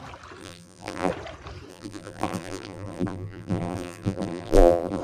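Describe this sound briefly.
Water splashing and sloshing in short, uneven strokes as a person swims and wades through a river.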